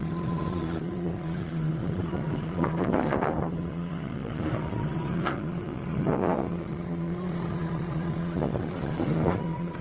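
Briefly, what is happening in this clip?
Komatsu PC210 hydraulic excavator's diesel engine running steadily under load while the bucket digs, swings and dumps sand. Repeated short knocks and scrapes from the bucket and sand are scattered through it.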